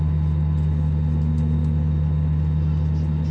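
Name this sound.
airliner cabin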